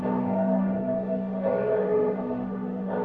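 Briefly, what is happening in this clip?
A large church bell tolling.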